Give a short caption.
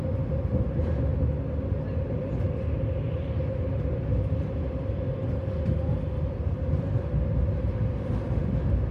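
Tram running along the line, heard from inside the passenger car.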